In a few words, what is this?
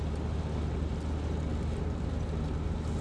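car interior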